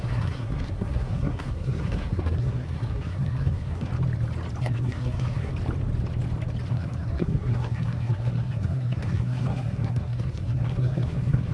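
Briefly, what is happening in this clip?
Motorboat engine running at steady cruising speed, a constant low drone, with water rushing and splashing along the hull.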